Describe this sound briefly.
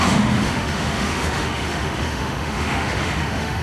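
Pan Am Railways freight train's cars rolling past at close range.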